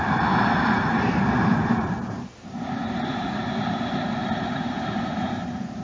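Ujjayi (ocean) breathing through the nostrils with the throat slightly constricted: a long rushing inhale, a brief pause about two and a half seconds in, then a quieter exhale of about the same length.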